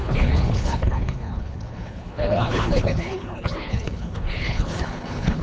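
Heavy, constant rumble of water movement and handling noise from an action camera held just at the surface of a swimming pool. Short bits of a child's voice and other voices come in now and then.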